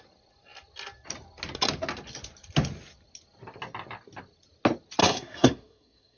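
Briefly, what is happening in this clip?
Irregular knocks, thuds and clatter of gear being handled on a boat deck.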